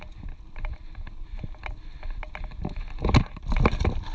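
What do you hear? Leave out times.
Mountain bike riding fast over a dirt singletrack: wind buffeting the microphone with a steady rumble, over the rattle and clatter of the bike jolting on bumps and roots.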